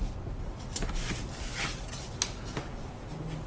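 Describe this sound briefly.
Trading cards being handled and sorted by hand.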